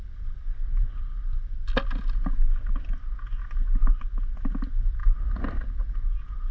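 Wind rumbling on the microphone, with a run of irregular clicks and rustles from about one and a half seconds in as the fishing reel winds the bobber up to the rod tip and the rod is handled.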